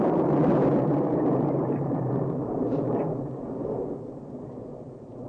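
Aircraft engine roar passing over and fading away as the plane flies off.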